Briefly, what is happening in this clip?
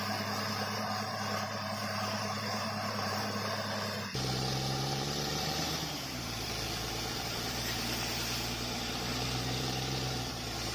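Borewell drilling rig's engine running steadily under load, with a constant hiss of air and cuttings blasting out of the bore.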